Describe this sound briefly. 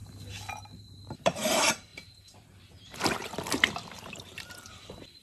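Cleaver chopping bird's eye chillies and garlic on a wooden chopping block.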